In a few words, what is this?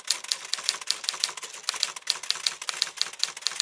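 typewriter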